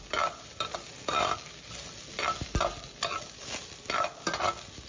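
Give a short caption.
Carrot sticks frying in a little olive oil in a frying pan, stirred with a metal spoon that scrapes across the pan in quick repeated strokes.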